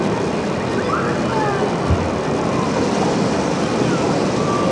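Steady crowd hubbub of a busy exhibition hall, with scattered distant voices.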